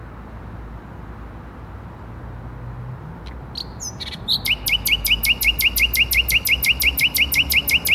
Waldeckpark, Berlin, Germany - Nightingale in full voice
Berlin's nightingales are a joy to hear when coming home at night. Their songs from the dark interiors of parks, cemeteries, railway edges and playground bushes, are crystal clear even from a distance and they don't seem to mind if you approach more closely to listen. During late April and early May they are in full voice, particularly on warm nights.